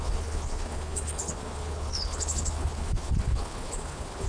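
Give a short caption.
Small woodland birds calling and singing, with many short high chirps scattered throughout. Underneath is a faint low hum that comes and goes, and a few brief low thumps.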